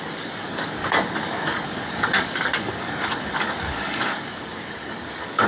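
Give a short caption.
Several sharp, short clicks and knocks.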